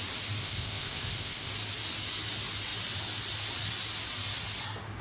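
Steady, loud high-pitched hiss that cuts off suddenly about five seconds in, leaving a faint low hum.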